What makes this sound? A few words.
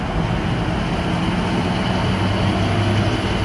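traffic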